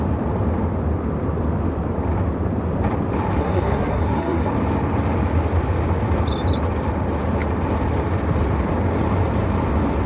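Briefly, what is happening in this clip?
Car driving on a paved road, heard from inside the cabin: a steady low rumble of engine and tyres.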